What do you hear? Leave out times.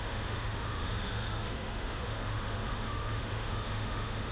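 Heavy diesel buses idling with a steady low rumble.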